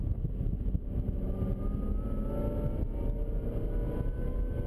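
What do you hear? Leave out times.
Supercharged C6 Corvette V8 heard from inside the cabin, driven hard through an autocross course. Its revs climb and drop again and again as the throttle is opened and closed. Several climbs break off sharply at the top.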